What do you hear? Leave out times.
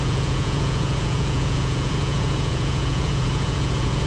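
Helicopter turbine and rotor running steadily: an unbroken low drone with a faint, steady high whine above it.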